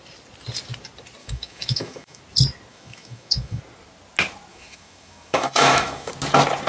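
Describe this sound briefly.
Light clicks and taps of a plastic PC fan and metal parts being handled.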